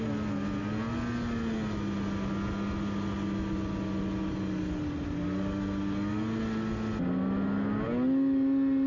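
Polaris Switchback Assault two-stroke snowmobile engine running at trail cruising speed, its pitch holding steady with small rises and dips. Near the end it revs higher and louder for about a second and a half, then falls away abruptly.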